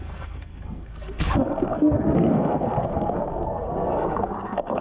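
A splash about one and a half seconds in as the camera plunges into the sea at a catamaran's stern, then muffled underwater rushing and gurgling of seawater along the hull.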